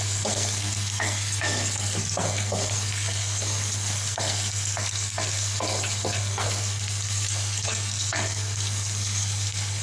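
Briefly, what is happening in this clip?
Chopped onion sizzling in hot oil in a wok while it is sautéed until translucent. A wooden spatula stirs it, scraping and knocking on the pan in frequent short clicks, over a steady low hum.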